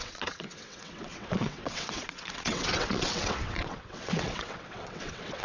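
Footsteps crunching through woodland undergrowth: uneven steps with crackles and snaps.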